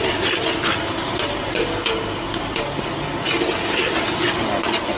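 Metal spatula knocking and scraping against a wok in irregular clanks, several a second, while chicken offal is stir-fried over a steady frying hiss.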